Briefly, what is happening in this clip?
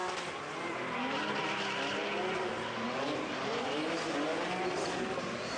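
Drift cars sliding sideways: engines revving up and dropping back again and again, over the steady screech of tyres spinning and squealing through the slides.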